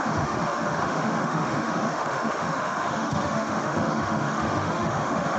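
Steady, hiss-like background noise with no speech, broken by two faint clicks a little past the middle.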